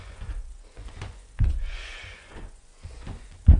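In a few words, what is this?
footsteps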